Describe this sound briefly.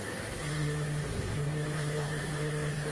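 Boat engine running steadily as the boat cruises, a constant low drone over rushing wind and water noise.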